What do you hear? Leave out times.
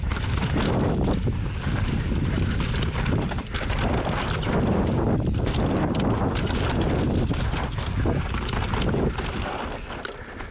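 Enduro mountain bike rattling and clattering down a rocky dirt trail: knobby tyres crunching over loose stones and roots, with a rapid run of sharp knocks from the bike over the bumps, under a steady rush of wind and tyre noise.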